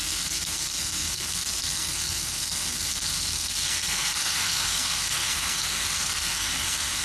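Masala-coated rohu fish steaks sizzling steadily in hot shallow oil in a frying pan, with light crackling of spattering oil.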